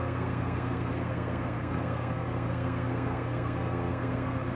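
Steady low hum with a faint even hiss: room background noise from a running machine such as a fan or air conditioner.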